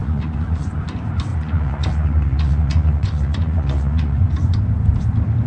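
Breaker bar and socket worked on a bolt on a snowblower engine, giving light metallic clicks at an irregular rate of several a second, over a steady low hum.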